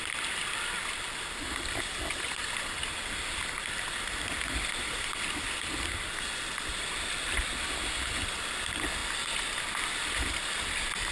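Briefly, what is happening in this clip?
Water rushing and splashing along a sea kayak's hull as it surfs a freighter's wake wave, with scattered sharp splashes and knocks.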